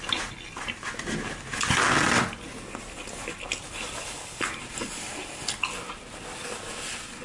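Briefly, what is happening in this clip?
Close-miked chewing of a burger slider with the mouth closed: soft wet mouth sounds and small smacking clicks.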